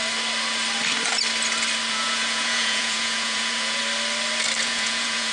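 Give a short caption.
Steady electrical hiss and hum of the recording's own noise, with no real ambient sound.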